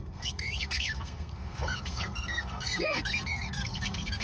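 A squeaky toy ball squeaked over and over in a dog's mouth as it runs: a rapid, irregular series of short high squeaks over a steady low rumble.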